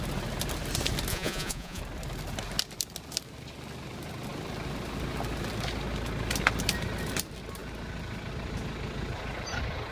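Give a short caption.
Off-road 4x4's engine running at low speed over a steady low hum. Scattered knocks and clicks from the vehicle.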